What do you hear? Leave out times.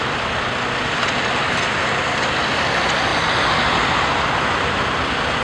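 Steady, even rushing noise of a firefighting operation: fire engines running and a water jet from an aerial ladder playing on a burning roof.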